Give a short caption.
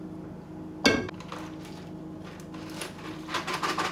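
Wooden spoon knocking and scraping against aluminium frying pans as browned roe deer meat is tipped from one pan into the other.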